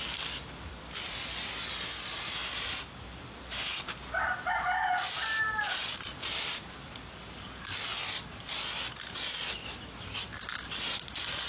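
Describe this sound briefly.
Aerosol spray can of clear coat hissing as it sprays onto a freshly painted motorcycle body panel, in on-off passes.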